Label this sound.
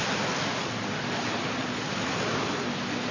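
wind and waves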